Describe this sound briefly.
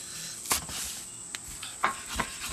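Kitchen knife cutting fresh parsley on a wooden cutting board: one ringing metallic clink early on.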